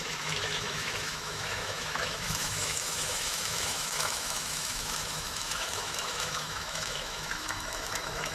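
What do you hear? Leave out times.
Hot water poured from a kettle into a pot of potatoes on the stove.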